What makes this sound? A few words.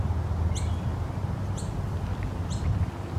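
bird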